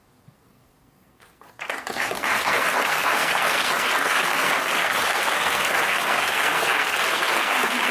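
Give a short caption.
Audience applauding.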